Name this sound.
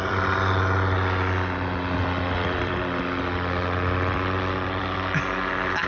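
paramotor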